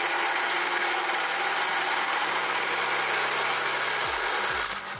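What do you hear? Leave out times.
Drill press bit cutting into the steel of a used ball-bearing ring, a loud steady grinding screech.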